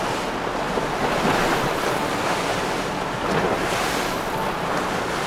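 Wind buffeting the microphone over rushing water and surf: a steady hiss with no clear engine note.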